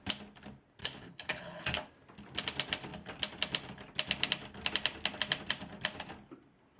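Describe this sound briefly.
1945 Olympia Progress portable manual typewriter being typed on fast: quick runs of type bars striking the platen, broken by a few short pauses.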